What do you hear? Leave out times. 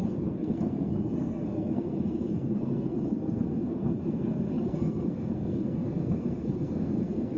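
Steady, unbroken cabin noise of an airliner in flight: the low, even rumble of the jet engines and rushing air, heard from a window seat inside the cabin.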